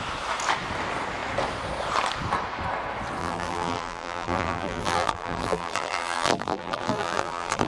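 Ice skate blades scraping and carving across rink ice as a player skates, a steady gritty noise with scattered sharp clicks and knocks.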